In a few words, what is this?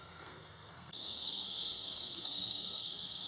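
cricket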